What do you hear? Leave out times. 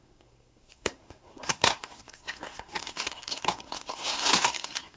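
Small thin-cardboard blind box being torn open by hand.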